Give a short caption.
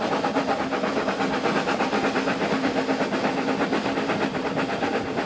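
Two small steam tank locomotives, LB&SCR Terrier 55 Stepney and SECR P class 323 Bluebell, working a train together: steady chuffing of exhaust beats mixed with steam hiss and the running noise of wheels on rail. It is heard close up from the footplate.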